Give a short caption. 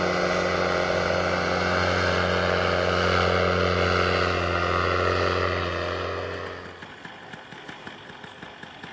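Paramotor engine and propeller running at takeoff power, its pitch sliding slowly lower as the aircraft climbs away.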